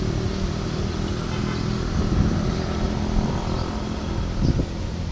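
Diesel-electric locomotive hauling a passenger train on the approach, its engine running with a steady low drone.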